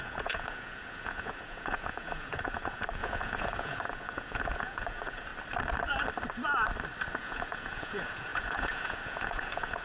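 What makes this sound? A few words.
rapids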